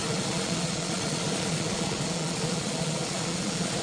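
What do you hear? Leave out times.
Sea King Mk7 helicopter running on the ground, its turboshaft engines and main rotor giving a steady whine and hum.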